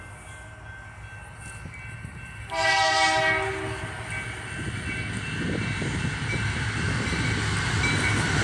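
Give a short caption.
BNSF GE Dash 9 diesel locomotives on a loaded coal train sounding a multi-chime air horn as they approach: one long blast.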